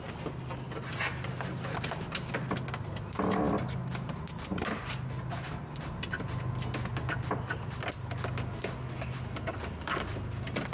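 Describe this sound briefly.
Foam door insulation being peeled off its sticky sealant bead on the inner door panel, giving irregular crackles and clicks as the glue lets go, over a steady low hum.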